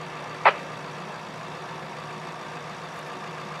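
Steady low hum of an idling vehicle engine, with one brief sharp click about two-thirds of a second in.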